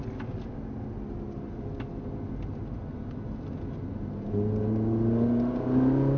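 Ferrari engine heard from inside the cabin, running low and quieter off the throttle as the car slows through a corner. About four seconds in it pulls hard with a rising note, and it gets louder again about five and a half seconds in.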